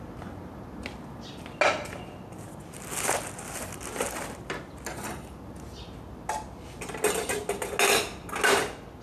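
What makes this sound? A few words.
dishes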